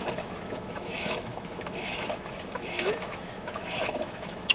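A drink being sipped through a straw from a large paper cup: soft sucking and swallowing about once a second, mixed with chewing. A short click comes near the end.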